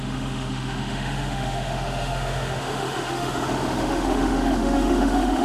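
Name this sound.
truck engine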